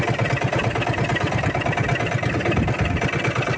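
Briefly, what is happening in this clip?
Engine of a motorized outrigger boat running steadily under way, with a fast, even pulse.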